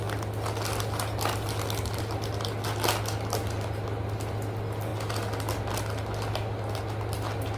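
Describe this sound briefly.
Food packaging crinkling and rustling as a paper-and-plastic wrapper bag is handled.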